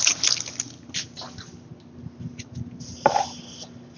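Trading card pack wrapper crinkling and cards being handled: a few soft crackles in the first second, then a brief swish a little after three seconds. A faint steady hum runs underneath.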